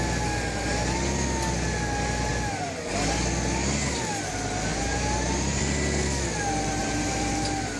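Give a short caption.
A heavy machine's engine running steadily, with scattered metal knocks and clanks.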